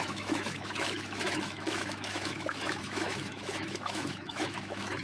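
Water churning and sloshing in the tub of a 1960s Hotpoint Countess top-loading washing machine as its paddle agitator swings backwards and forwards, over a steady low hum from the electric motor.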